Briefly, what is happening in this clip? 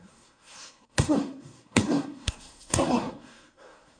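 A man's strained, choked gasps and groans, about eight sharp bursts, each trailing off.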